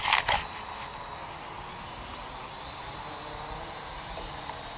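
Syma X8W quadcopter flying overhead, its motors and propellers giving a thin high whine that steps up slightly in pitch about three seconds in. A short loud rustle right at the start.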